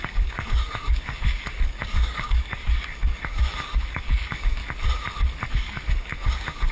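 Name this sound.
footsteps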